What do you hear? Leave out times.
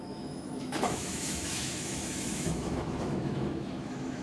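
Stockholm Metro C14 subway car stopping at a station: compressed air hisses out in several short bursts.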